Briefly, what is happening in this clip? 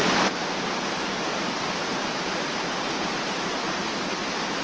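Steady rushing of white water over rocks in a stream's rapids.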